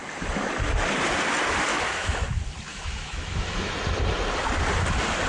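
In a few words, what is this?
waves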